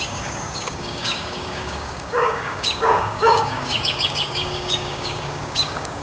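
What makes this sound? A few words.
dog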